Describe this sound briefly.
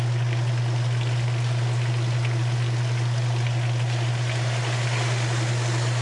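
1986 Kenmore 60 Series direct-drive washer in its spin cycle: a steady motor hum under the rush of water being pumped out through the drain.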